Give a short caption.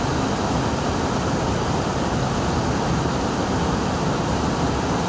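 Brooks Falls, a low, wide river waterfall, rushing steadily: an even, unbroken wash of water noise that does not change.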